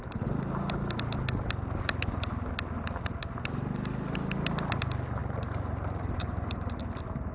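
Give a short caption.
Honda Navi 110 scooter's small single-cylinder engine running at low speed.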